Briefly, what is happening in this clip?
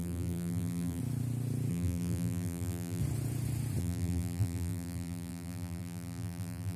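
Strong wind buffeting the microphone.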